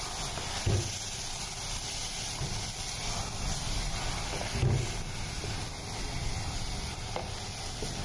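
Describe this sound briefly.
Minced mutton sizzling steadily as it fries in mustard oil in a metal pot, stirred with a wooden spatula that knocks against the pot now and then. The keema has just gone in on top of fried onions and ginger-garlic paste to be browned.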